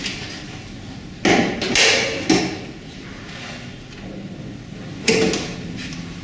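Metal door of a traffic-signal controller cabinet being handled and swung open: sharp clanks that ring on briefly, three in quick succession about one and a half seconds in, then one more about five seconds in.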